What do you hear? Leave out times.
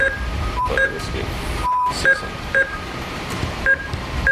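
ATM keypad beeping as buttons are pressed: about eight short, same-pitched beeps at uneven intervals.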